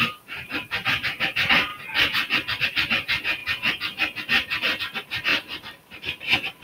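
Sandpaper worked by hand over a wooden banjitar neck, a rapid back-and-forth scratching at about four or five strokes a second, to smooth out shallow saw marks around the dowel-filled tuner holes.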